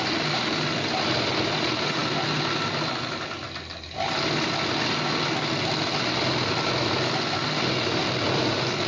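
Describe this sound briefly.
Black Chauhan straight-stitch sewing machine running steadily as it stitches a long seam through cotton fabric.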